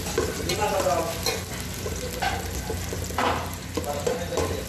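Sliced onion and garlic sizzling in oil in an aluminium pot while a knife blade stirs them, clicking and scraping against the metal several times.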